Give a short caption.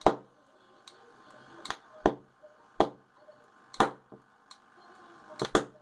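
About ten sharp pops at irregular intervals, each with a short ring, over a faint steady hum: small ignitions of the hydrogen-oxygen gas at the outlet nozzle of a homemade electrolysis cell.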